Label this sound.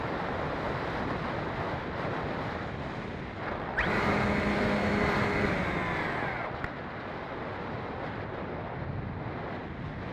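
rc glider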